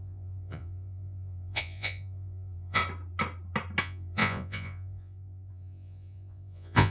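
A metal serving spoon clinking and knocking against a dish and plate as stew is spooned out: about a dozen sharp knocks spread through, the loudest near the end. A steady low hum runs underneath.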